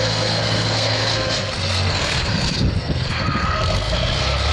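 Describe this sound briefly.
A John Deere 644G wheel loader's diesel engine running steadily as it pushes snow with a box plow.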